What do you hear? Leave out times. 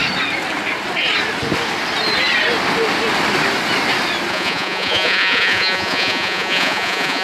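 Steady splashing and wing-flapping of a dense flock of pelicans and gulls crowding and scrambling on the water in a feeding frenzy.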